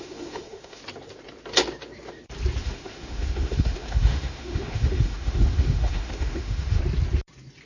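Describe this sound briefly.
Bamboo kindling and dry corn cobs catching in an open hearth fire.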